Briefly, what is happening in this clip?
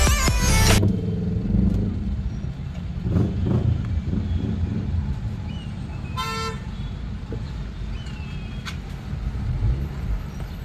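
City road traffic heard from a moving car: a steady low engine and road rumble.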